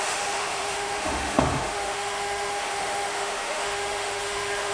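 Braised pork belly simmering in a wok under a steady hiss with a steady hum, and a single clunk about one and a half seconds in as the glass lid is set down on the wok.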